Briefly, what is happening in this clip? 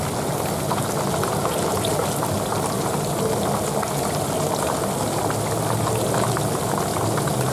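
Hot cooking oil bubbling and crackling, a dense hiss full of small rapid pops.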